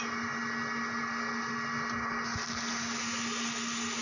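Steady low background hum with a faint hiss, the hiss turning a little brighter about halfway through; a couple of faint clicks right at the start.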